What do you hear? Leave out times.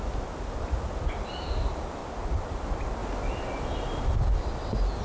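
Outdoor forest ambience: a few faint, short songbird chirps now and then over a steady low rumble of wind on the microphone.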